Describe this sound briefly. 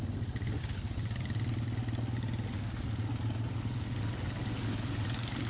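Four-wheeler (ATV) engine running steadily while being ridden, a constant low hum.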